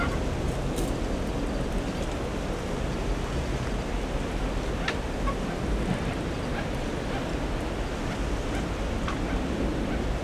Royal National Park, NSW, Australia - Sugar glider and planes
Sugar glider (Petaurus breviceps) calling at night with the wind and the waves and the planes.
Recorded with an AT BP4025 into a Tascam DR-680.